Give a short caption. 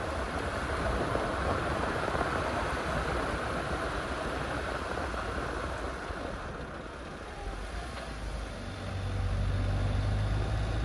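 A car driving along a paved road: steady tyre, road and engine noise with wind on the microphone.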